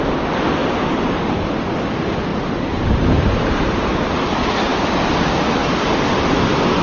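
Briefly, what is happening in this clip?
Ocean surf washing up a sandy beach in a steady, swelling wash, with wind buffeting the microphone in a few low thumps.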